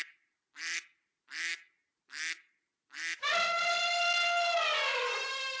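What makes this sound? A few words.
duck, elephant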